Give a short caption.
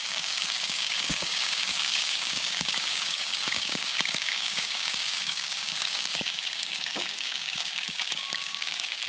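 Pieces of walleye fillet sizzling as they fry in a pan, a steady hiss with scattered light clicks.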